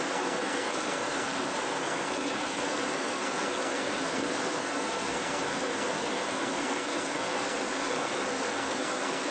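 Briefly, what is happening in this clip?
Heavy rain falling: a steady, even hiss that does not change or break.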